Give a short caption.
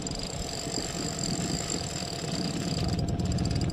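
Boat's outboard motor running steadily.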